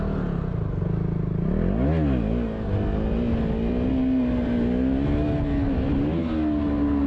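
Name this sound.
motorcycle engine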